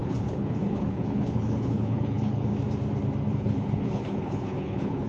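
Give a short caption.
Interior noise of a Mercedes-Benz Citaro G C2 articulated city bus on the move.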